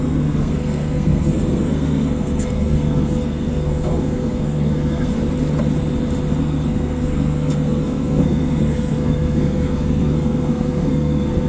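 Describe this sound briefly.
Heavy machinery running with a steady low drone and a constant hum.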